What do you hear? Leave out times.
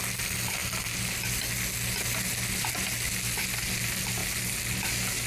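Pan-seared chicken breasts sizzling in hot butter and oil as they are basted with the foaming butter, with a steady hiss and scattered small clicks and pops. A steady low hum runs underneath.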